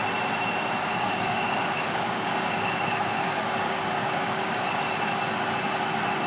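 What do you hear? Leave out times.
Steady flight-deck noise of an airliner in a climb: the rush of air past the cockpit and the drone of engines and systems, with a steady mid-pitch hum and a faint high whine that comes and goes.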